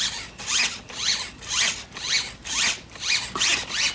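RC truck steering servo whirring back and forth in short strokes, about two a second, each a quick rising-and-falling whine, as the receiver's gyro steers against the truck's turning with its phase now set correctly.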